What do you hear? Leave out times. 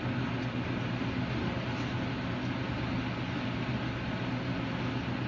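A steady low mechanical hum under an even rushing noise, unchanging throughout.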